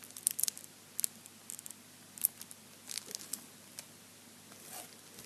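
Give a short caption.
5 Gum chewing-gum packaging being handled.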